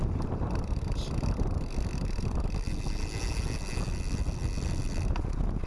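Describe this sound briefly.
Cyclocross bike riding fast over a dirt and leaf-covered woodland trail: steady low rumble of wind buffeting the microphone, with tyre noise and many small rattles and clicks from the bike.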